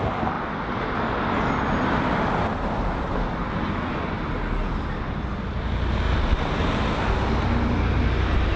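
Road traffic noise: passing cars, a continuous mix of tyre and engine noise with a low rumble that strengthens from about five and a half seconds in.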